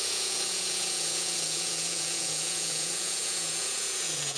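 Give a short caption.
Limited Pro Stock pulling tractors' turbocharged diesel engines running flat out under load on a pull, with a high whine over the engine.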